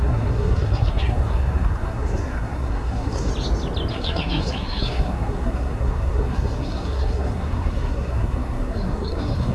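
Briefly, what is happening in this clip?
Small songbirds chirping and singing in several short phrases of quick, high notes.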